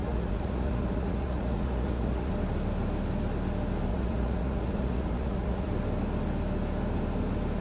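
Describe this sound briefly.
A Gillig BRT transit bus's Cummins L9 inline-six diesel idling, heard from inside the cabin: a steady low hum with a constant drone, unchanging while the bus stands still.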